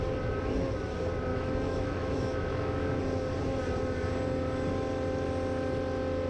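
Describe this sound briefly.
Cat 390F excavator's diesel engine and hydraulic pumps working hard under load, a loud, steady engine note with the pumps and valves working along with it.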